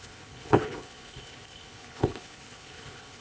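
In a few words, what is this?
embroidery needle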